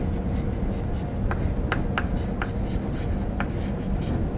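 Chalk writing on a chalkboard, heard faintly: light scraping with a handful of sharp, irregular taps as the chalk strikes the board.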